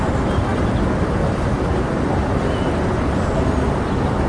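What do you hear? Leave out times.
Twin-engine jet airliner heard from the ground as it flies away: a steady, low jet rumble that slowly fades a little.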